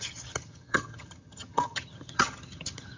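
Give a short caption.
Pickleball rally.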